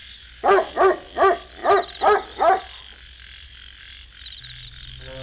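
A frog croaking six times in quick succession, about two calls a second, over a steady high-pitched night background.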